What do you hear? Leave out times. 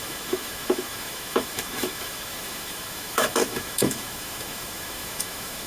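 Small metal screws and a metal focuser bracket being handled and fitted by hand: a few faint clicks.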